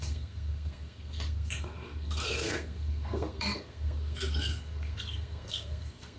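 Metal spoons clinking and scraping against ceramic soup bowls during a meal: scattered short clinks, the loudest about two seconds in, over a low steady hum.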